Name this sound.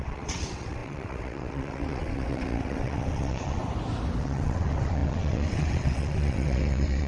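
vehicle engine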